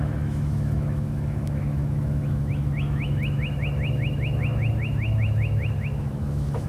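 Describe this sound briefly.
A steady low engine hum runs throughout.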